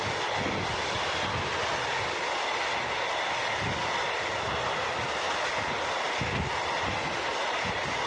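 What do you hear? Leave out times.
Freight wagons of a works train rolling past close by: a steady rolling rumble with irregular clacking of wheels over rail joints.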